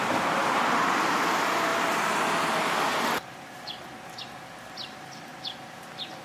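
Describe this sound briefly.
Street traffic.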